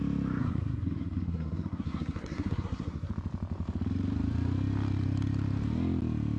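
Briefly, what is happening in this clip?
Dirt bike engine heard close up from the rider's own bike as it is ridden over the track, its revs rising and falling.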